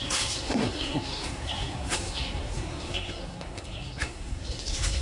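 Birds calling in the background, with a few short sharp clicks, the loudest about half a second in.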